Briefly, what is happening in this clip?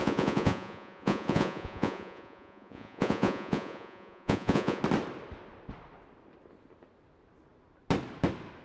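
Professional display fireworks.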